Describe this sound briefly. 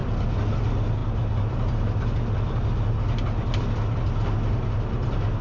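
Vintage modified race car's engine running steadily under way, heard from inside its stripped open cabin.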